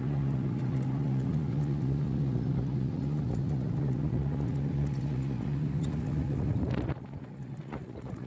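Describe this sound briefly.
Engine of a ride-on miniature railway locomotive running steadily under way, with a constant low note.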